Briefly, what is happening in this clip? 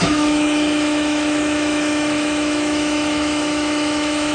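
Vertical hydraulic rag baler's motor and pump running with a steady hum.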